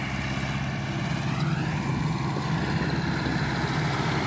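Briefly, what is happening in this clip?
John Deere 3020 tractor's four-cylinder engine running steadily while pulling a hay crimper.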